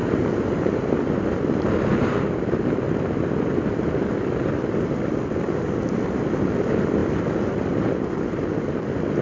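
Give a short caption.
Steady rush of wind and engine noise from a Piaggio MP3 500 three-wheeled scooter riding along at road speed, picked up by a camera mounted on the bike.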